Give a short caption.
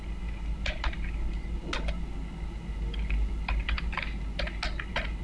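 Typing on a computer keyboard: scattered keystrokes, some single and some in quick runs of several clicks.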